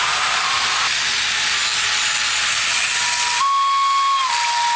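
HO-scale model electric trains running on the layout: a steady hiss of running gear with a thin, steady whine that steps up slightly in pitch for about a second near the end, then drops back.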